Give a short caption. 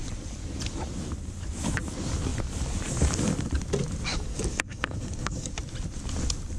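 Wind buffeting the microphone with a dense low rumble, while a fish is fought from a small boat, with scattered short clicks and knocks throughout.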